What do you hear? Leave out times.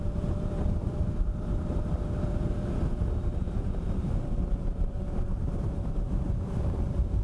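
Steady wind rush on a helmet-mounted microphone at highway speed, with the Kawasaki ZRX1100's inline-four engine running underneath.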